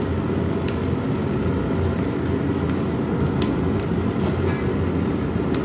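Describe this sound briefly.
Portable gas stove burner running on a high flame with a steady low roar while a cow's foot is singed in it, with a few faint clicks here and there.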